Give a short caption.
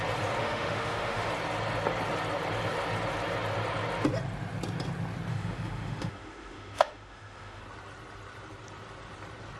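Thick sauce bubbling hard in a frying pan.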